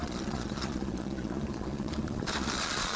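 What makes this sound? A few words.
plastic bag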